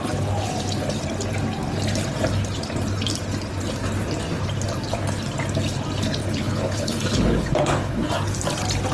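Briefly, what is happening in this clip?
Kitchen tap running into a stainless-steel sink while a skinned raw rabbit is rinsed and rubbed under the stream. A few sharp knocks break in as the meat is handled.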